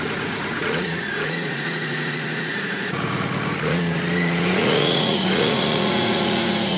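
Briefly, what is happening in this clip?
Turbo-diesel engine running, its revs rising and falling.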